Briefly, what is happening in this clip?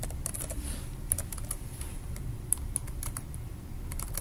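Computer keyboard and mouse clicks, a few at a time at irregular intervals, over a faint low hum.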